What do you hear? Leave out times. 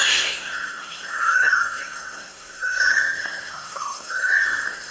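Crows cawing again and again, mixed with other birds' short repeated calls and bouts of chattering. A faint steady high tone runs underneath.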